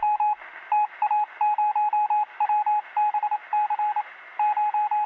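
Morse code: a single-pitch beep keyed on and off in short and longer tones, over a steady hiss of radio static.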